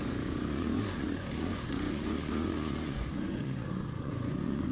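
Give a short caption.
KTM 500 EXC-F's single-cylinder four-stroke engine, heard up close from the bike itself while riding, its pitch rising and falling again and again as the throttle is opened and closed through the gears.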